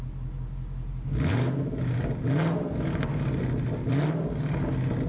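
2011 Mustang GT's 5.0 Coyote V8 idling through a resonator-delete exhaust with GT500 over-axle pipes, then revved a few times from about a second in, each rev rising in pitch and dropping back.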